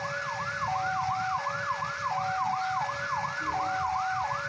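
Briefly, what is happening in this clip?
Railway level-crossing warning alarm sounding a steady alternation of two tones, over an emergency-vehicle siren wailing up and down.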